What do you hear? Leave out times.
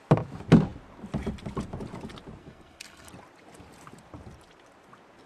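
Hollow knocks and thumps against a canoe hull as gear is handled aboard.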